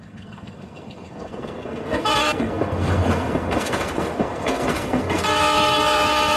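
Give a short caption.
A diesel locomotive and its train approach and pass close by, the rumble and wheel clatter building.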